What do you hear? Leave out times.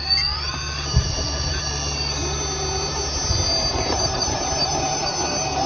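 Electric motor and gear drivetrain of an RC rock crawler whining as it climbs steep rock.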